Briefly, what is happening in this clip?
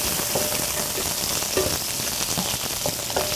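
Asparagus spears sizzling in oil and garlic in a frying pan while being tossed with metal tongs, with a few light taps of the tongs against the pan.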